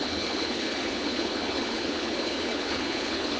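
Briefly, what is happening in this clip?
Steady, unchanging mechanical whirring noise with a faint high whine, without pauses or strokes.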